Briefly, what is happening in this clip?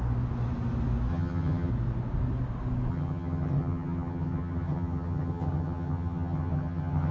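Car driving along a road.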